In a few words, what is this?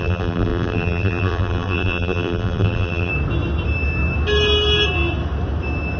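train horn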